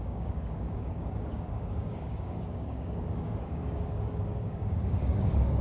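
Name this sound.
wind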